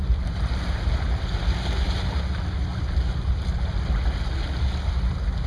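Wind buffeting the microphone over open water, a steady low rumble that flutters in level, with water lapping beneath it.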